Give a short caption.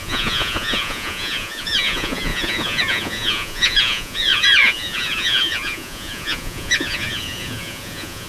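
Seabirds calling on a nesting colony.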